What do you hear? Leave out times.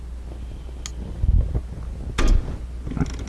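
A few scattered light knocks and clicks of handling over a steady low hum.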